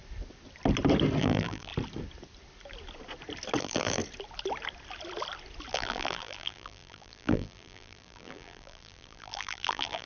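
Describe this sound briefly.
Water splashing and sloshing against a kayak.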